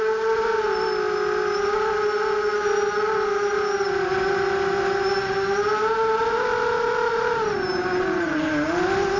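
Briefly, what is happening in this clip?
Vortex FPV quadcopter on a 4S battery, its motors and propellers whining close to the onboard camera while hovering.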